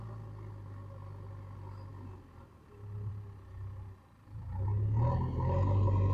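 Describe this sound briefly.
JCB 3DX backhoe loader's diesel engine running as the machine drives up.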